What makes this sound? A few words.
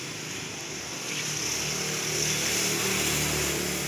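vehicle engine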